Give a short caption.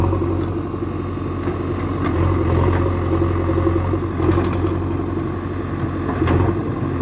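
JCB Xpert backhoe loader's diesel engine running steadily as the backhoe arm digs earth, its pitch easing and rising a little with the work. Scattered short knocks and clatter come from the digging.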